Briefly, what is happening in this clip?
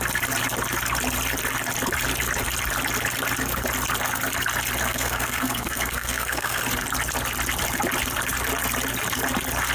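A steady stream of water pouring into a fish tank, splashing continuously on the surface, with a steady low hum underneath.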